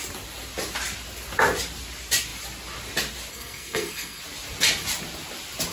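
Footsteps climbing narrow stone stairs: about seven short, sharp steps, roughly one a second.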